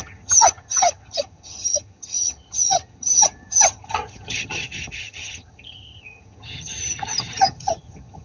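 Dog whining and yelping in short cries that fall in pitch, about two a second, pausing partway through and starting again near the end: a restless, worked-up dog.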